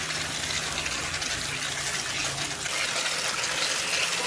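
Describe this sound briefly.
Tap water gushing steadily into a stainless steel bowl of spinach leaves while hands swish the leaves around to wash them.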